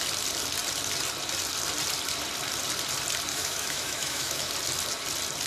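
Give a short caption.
Bathtub tap running steadily, water pouring into a filling tub.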